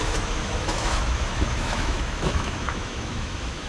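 Footsteps scuffing and crunching on a gritty, silt-covered floor, a handful of irregular steps, over a steady low rumble.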